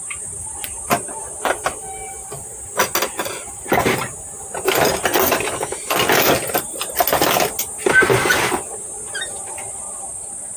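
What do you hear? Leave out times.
Tools and small parts being handled on a metal-and-wood workbench: a few sharp clicks.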